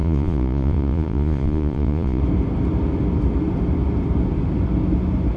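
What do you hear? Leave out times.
Airbus A320 cabin noise heard from a window seat beside the wing during descent: a steady, deep roar of engines and airflow, with a faint steady hum above it.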